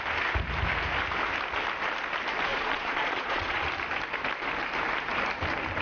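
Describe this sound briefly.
Crowd of schoolchildren and teachers clapping steadily, many hands at once, greeting the flag as it is unfurled.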